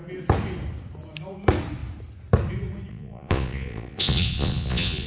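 Basketballs bouncing on a hard indoor court floor as players dribble: about five sharp, echoing bounces at uneven intervals.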